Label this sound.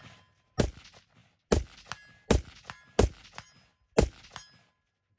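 gunshot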